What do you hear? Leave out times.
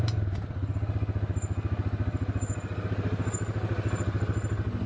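Engine of an ATV-style utility shuttle running while riding along.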